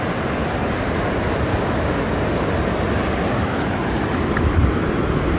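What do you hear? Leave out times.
Ocean surf washing up a sandy beach.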